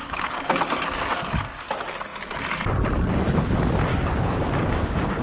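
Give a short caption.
Downhill mountain bike riding fast down a gravel trail: wind rumbling on the camera microphone with tyre crunch and rattles and knocks from bumps.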